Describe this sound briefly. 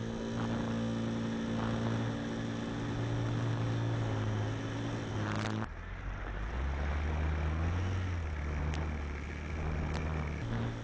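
Model airplane's motor and propeller running, heard up close on board: a steady buzzing hum whose pitch steps up and down with the throttle.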